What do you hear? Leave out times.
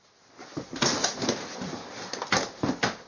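Hands slapping and thumping a loaded canvas rucksack, with fabric, straps and buckles rustling and a body landing on a carpeted floor.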